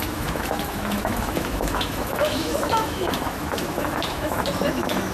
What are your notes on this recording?
Recorded july 4th, 2008. project: "hasenbrot - a private sound diary"